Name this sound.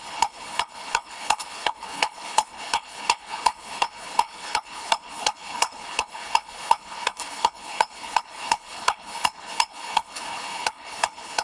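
hammer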